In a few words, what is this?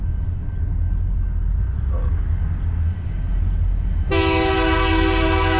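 train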